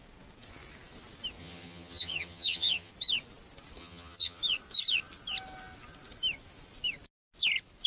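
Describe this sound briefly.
Nestling birds cheeping.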